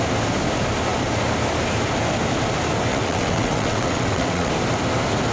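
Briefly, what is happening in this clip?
Fire truck's diesel engine running steadily at a constant speed, a loud, unchanging drone.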